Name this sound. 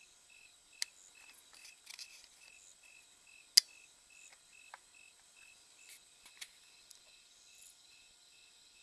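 cricket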